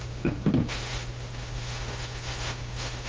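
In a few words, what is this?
tumbler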